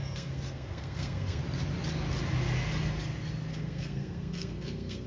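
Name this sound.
grater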